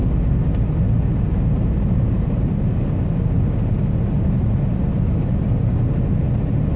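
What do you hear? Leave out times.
Steady low drone of a Scania R440 truck's diesel engine and road noise heard inside the cab while cruising on the highway.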